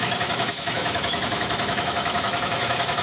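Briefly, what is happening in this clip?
Plastic moulding machine running with a steady mechanical clatter and hum.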